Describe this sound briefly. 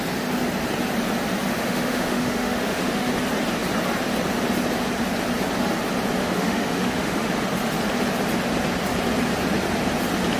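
A steady low mechanical drone with a constant hum, growing slightly louder.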